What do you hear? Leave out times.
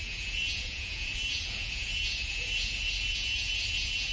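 Insects chirring steadily in high, shimmering tones with a faint pulsing rhythm, over a low steady rumble on the microphone.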